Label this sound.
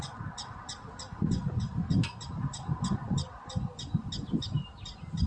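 prairie dog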